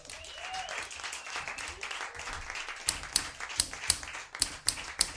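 Manual typewriter typing: a quick run of key strikes, then from about halfway through louder, separate strikes, about three a second.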